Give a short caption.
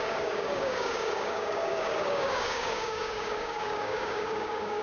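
CART Champ Car turbocharged V8 engines at high revs passing one after another on the track.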